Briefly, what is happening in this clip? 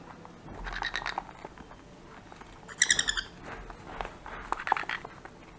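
Sun conure chicks giving short, high calls while being syringe-fed.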